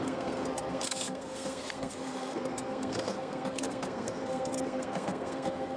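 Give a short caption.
A steady held drone, one low note with overtones, under light rustling and small clicks of cloth and gloves being handled.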